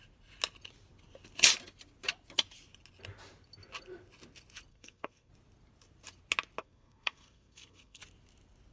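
A flat metal opening tool scraping and clicking along the edge of a Samsung Galaxy A20's plastic back cover as it is slowly pried away from its heat-softened adhesive. Scattered clicks and short scrapes, the loudest about a second in.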